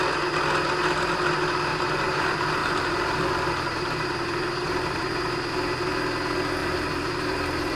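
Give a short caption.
Vertical milling machine running, its 5/8-inch end mill cutting a slot in a metal plate under hand feed.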